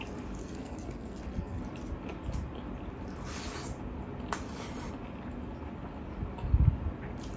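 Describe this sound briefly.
Wet eating sounds: fingers squishing and mixing rice with dal and curry on a steel plate, with chewing and lip smacks as many short clicks over a steady hiss.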